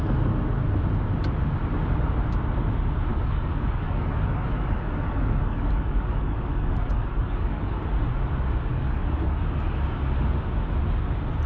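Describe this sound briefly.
Steady road and tyre noise with a low engine drone, heard inside the cabin of a car cruising at highway speed.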